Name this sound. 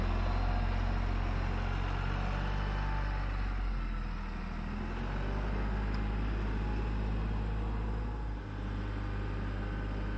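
tractor engine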